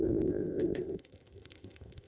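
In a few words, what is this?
snorkel breathing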